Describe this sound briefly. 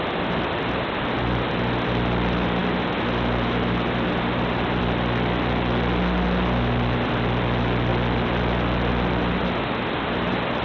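Loud steady static hiss with a low hum of several steady pitches: the audio track of an analog FPV video receiver's DVR recording, not the quadcopter itself.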